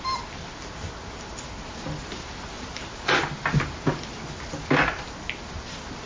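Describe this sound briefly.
Young golden retriever puppies at play.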